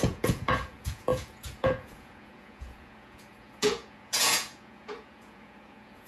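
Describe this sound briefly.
Pestle pounding in a large wooden mortar.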